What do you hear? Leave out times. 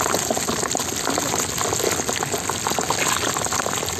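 A basin heaped with freshly caught small puti (barb) fish, the live fish flapping against each other and the plastic basin.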